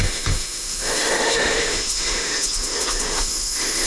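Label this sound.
cricket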